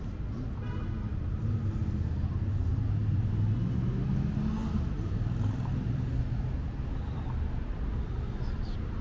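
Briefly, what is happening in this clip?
City road traffic: a steady rumble of passing cars' engines and tyres.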